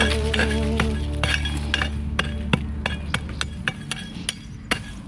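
A small hand weeding hoe chopping and scraping into dry soil, a sharp tick about three times a second that slows toward the end.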